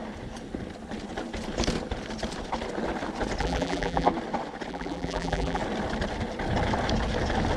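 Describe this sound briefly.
Enduro mountain bike descending loose, rocky singletrack: tyres crunching over dirt and stones and the bike rattling over bumps, under a steady rumble of wind on the microphone.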